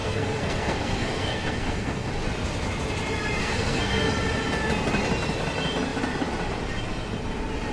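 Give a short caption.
Double-stack intermodal container well cars rolling past close by: the steady rumble and clatter of steel wheels on the rails.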